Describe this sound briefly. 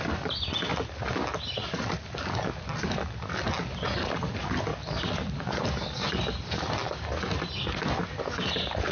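Footsteps of hikers walking steadily on a dry, leaf-littered forest trail, with the sharp ticks of trekking pole tips striking the ground in rhythm with the stride.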